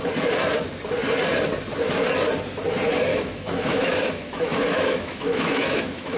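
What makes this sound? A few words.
packing machine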